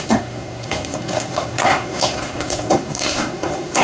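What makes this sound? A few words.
slime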